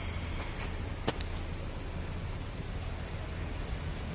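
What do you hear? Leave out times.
Steady high-pitched drone of insects, over a low rumble.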